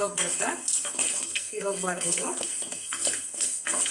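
Metal spoon stirring rice in a steel pot, scraping the bottom in repeated strokes with squeaky metal-on-metal scrapes and clinks.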